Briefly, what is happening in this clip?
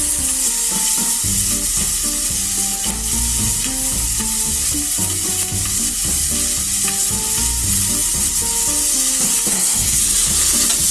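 Crucian carp frying in oil in a frying pan.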